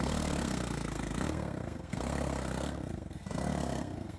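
Honda Cub motorcycle's single-cylinder engine revving in three surges as the bike is ridden up over rocky ground, the pitch rising and falling with each burst of throttle.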